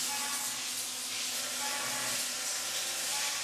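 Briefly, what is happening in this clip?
CNC vertical machining center running under power, with the steady hum and whine of its motors and a haze of hiss. Tones switch on and off as the two-axis tilting rotary table turns and tilts.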